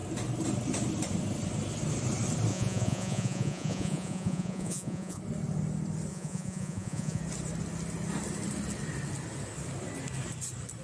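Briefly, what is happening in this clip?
Motor vehicle traffic running close by.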